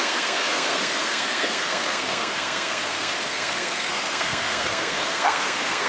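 Steady rushing noise of gusty wind and small choppy waves on open water. A brief rising chirp about five and a half seconds in.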